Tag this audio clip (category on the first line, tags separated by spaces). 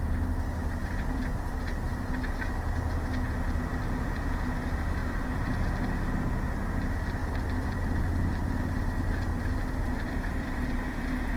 Soundscapes > Nature
field-recording phenological-recording raspberry-pi soundscape natural-soundscape weather-data alice-holt-forest Dendrophone modified-soundscape artistic-intervention sound-installation nature data-to-sound